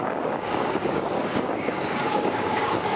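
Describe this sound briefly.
Wind rushing over the microphone and road noise from a moving golf cart.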